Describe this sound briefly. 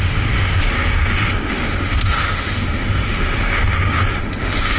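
Skis scraping and carving over packed snow in a steady swishing hiss, with wind rumbling on the microphone. A few sharp thumps from bumps in the run.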